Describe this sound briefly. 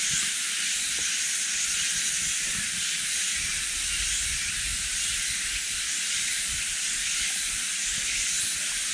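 Steady, even high-pitched hiss of an insect chorus in a summer forest, running without a break.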